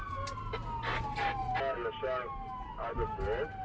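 Ambulance siren wailing: one long tone that falls slowly in pitch over about three seconds, then starts to rise again near the end, over a low vehicle rumble.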